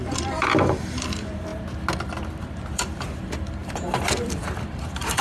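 Metal and plastic parts of a desktop computer case being handled and fitted by hand: a short clatter about a second in, then a few sharp single clicks.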